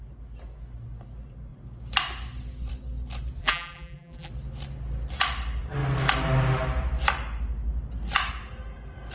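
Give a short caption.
Knife chopping through hard, ripe noni fruit.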